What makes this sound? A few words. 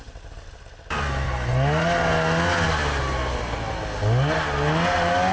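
snowmobile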